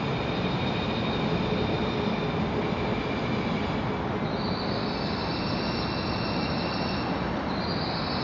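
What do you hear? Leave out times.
Train wheels squealing against the rails over the steady rumble of a rolling train.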